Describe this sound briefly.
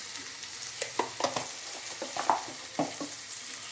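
Onions, tomatoes and green chillies sizzling as they fry in an aluminium pot, stirred with a spoon.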